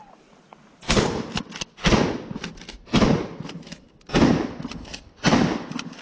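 Remington 870 TAC-14 DM short-barrelled pump-action shotgun fired five times in quick succession, about a second apart, starting about a second in. The pump action clacks between the loud shots.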